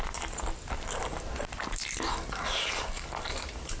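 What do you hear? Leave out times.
Close-miked eating: biting into and chewing a tandoori chicken leg topped with mayonnaise.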